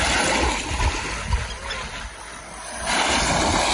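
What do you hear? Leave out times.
Small sea waves lapping and washing up onto a sandy beach.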